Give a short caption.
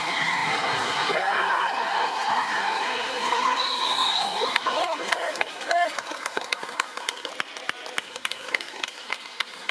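Youth basketball game on a hardwood gym floor: sneakers squeaking as players cut and stop, with voices calling out on court.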